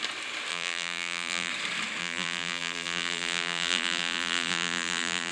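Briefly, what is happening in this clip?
N scale model train running along the layout track: a steady hissing running noise of wheels and motor.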